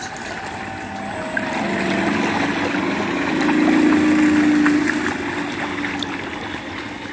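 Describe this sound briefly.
Radio-controlled model boat running on open water.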